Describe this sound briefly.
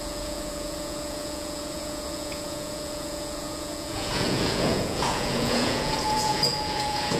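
Hydraulic Steinex stone splitter running with a steady hum.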